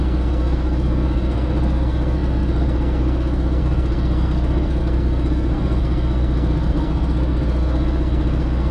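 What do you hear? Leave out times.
Light-aircraft piston engine idling steadily, heard from inside the cockpit.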